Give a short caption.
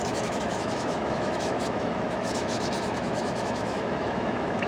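Hand wet-sanding of a yellow wonderstone and black pipestone pipe piece with 400-grit sandpaper in a bowl of water: a steady, fast scratchy rubbing.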